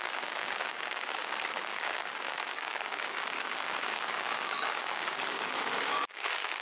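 Steady rain falling, a dense crackling hiss that breaks off for an instant about six seconds in.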